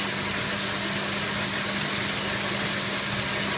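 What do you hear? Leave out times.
Brush-type sea shell washing machine running: its motor gives a steady hum under an even rushing of water spray and rotating brush rollers scrubbing the shells.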